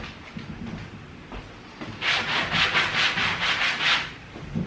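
Rubber brush scrubbing a fabric chair seat sprayed with stain remover, in quick back-and-forth strokes about four a second. Fainter for the first two seconds, then louder scrubbing, with a short pause near the end.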